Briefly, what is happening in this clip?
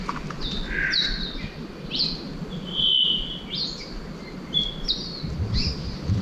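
Birds chirping and calling.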